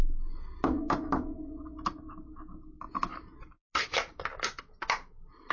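A dozen or so sharp, irregular clicks and light knocks of hard plastic on a cutting mat as a clear acrylic stamp block is lifted off the card and an ink pad is moved aside.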